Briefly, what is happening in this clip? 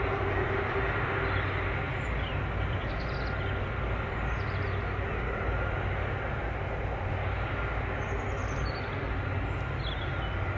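Jet airliner engines running steadily, a low rumble with a faint whine at several pitches.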